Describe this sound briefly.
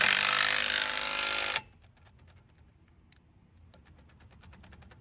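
Cordless impact wrench hammering a lug nut tight on a car wheel.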